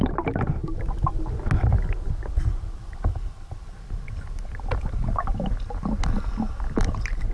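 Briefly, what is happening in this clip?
Lake water splashing as a swimmer wades in and swims through the shallows.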